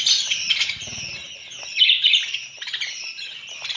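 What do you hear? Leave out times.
A flock of budgerigars chattering continuously in many overlapping short chirps and warbles, with occasional wing flutters.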